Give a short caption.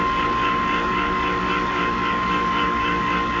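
Small electric motor under a wooden plate turning four magnets to drive a metal spinning top: a steady mechanical whine with a regular pulsing.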